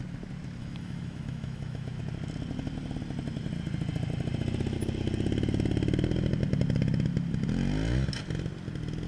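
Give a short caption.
A trials motorcycle engine revving up and down in short blips as the bike is picked through rocks.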